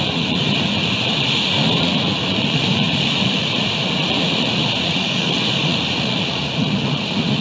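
Wind and rain on an outdoor nest camera's microphone: an uneven low rumble under a steady hiss.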